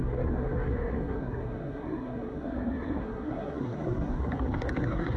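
Sound-designed intro: a low, steady rumble with scattered crackling clicks, the clicks growing more frequent in the last two seconds.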